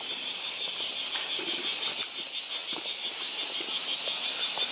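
A chorus of insects chirping high and steady in rapid, even pulses, with soft footsteps on stone steps underneath.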